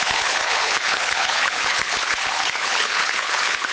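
Audience applauding: steady, dense clapping from a full hall.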